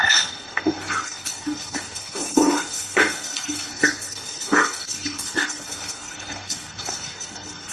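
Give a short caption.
Wooden spatula scraping and knocking against a black wok as diced vegetables and potato cubes are stirred and fried, over a faint steady sizzle.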